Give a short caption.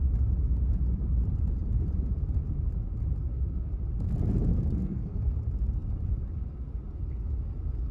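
Car driving on city streets: a steady low rumble of road and engine noise.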